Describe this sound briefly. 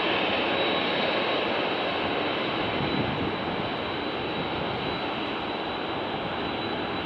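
Boeing 767-300ER's twin General Electric CF6-80C2 turbofans running at taxi power: a steady jet rumble with a thin high fan whine, slowly growing quieter as the airliner taxis away and turns.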